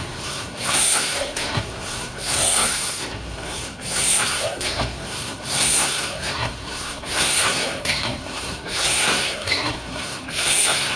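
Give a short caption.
A 1972 Heidelberg Original Platen (windmill) letterpress, set up for hot foil stamping, running steadily.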